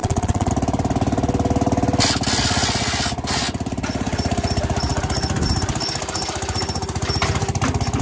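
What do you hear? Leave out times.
Kohler Pro 13 single-cylinder gas engine running steadily with a rapid, chattering exhaust beat, just after being choked and started.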